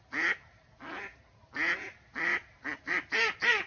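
Live decoy duck quacking: a few separate quacks, then a quicker run of about four quacks a second in the last second or so.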